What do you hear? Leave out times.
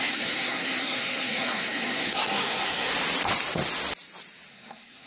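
Steady rush of a shallow stream running over rocks.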